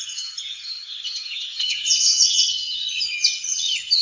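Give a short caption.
A chorus of many small birds chirping, their calls overlapping densely throughout.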